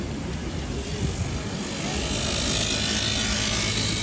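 City street traffic noise: a low, steady engine hum that swells over the second half, with a brighter hiss building about three seconds in, as a motor vehicle passes close by.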